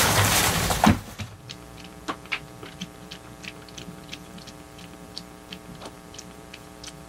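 A rustling noise that cuts off about a second in, then a newborn kitten suckling on a milk bottle's nipple: faint, irregular wet clicks, a few a second.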